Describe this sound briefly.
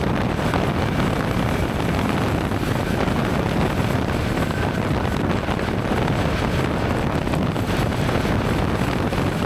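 A vehicle horn honking: one held blast.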